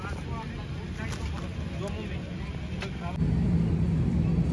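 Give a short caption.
Airliner cabin noise: a steady low drone of engines and air flow. It grows louder.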